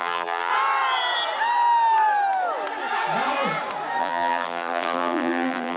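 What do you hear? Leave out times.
Crowd of spectators at an outdoor volleyball match talking and shouting over each other, a steady babble of many voices.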